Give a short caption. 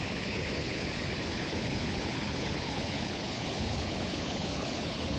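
Steady, even rushing of a tall waterfall, Wallaman Falls, heard across the gorge from the clifftop lookout.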